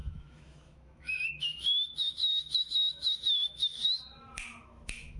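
Cockatiel whistling: one long high whistle that glides up at the start, then holds its pitch with a quick pulsing warble, followed by two short sharp sounds.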